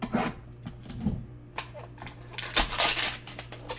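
Cardboard hanger box of trading cards being torn open and its cellophane-wrapped pack pulled out and handled: a run of sharp crackles and rustles, densest about three seconds in.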